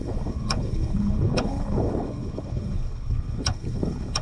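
Wind buffeting the camera microphone on an open boat, a dense low rumble broken by a handful of sharp clicks.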